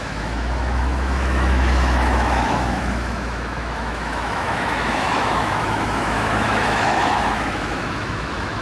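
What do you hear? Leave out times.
Road traffic.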